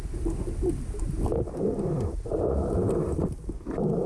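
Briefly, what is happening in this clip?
Muffled underwater sound through an action-camera housing: a steady low rumble of moving water.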